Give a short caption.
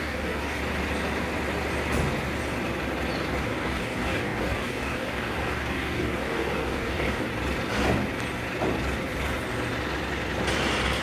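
The diesel engine of an ACE 12XW hydra crane running steadily, with a few light knocks.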